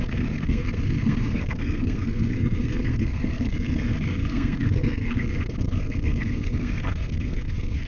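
Steady low rumble of a car driving along a highway, heard from inside the cabin.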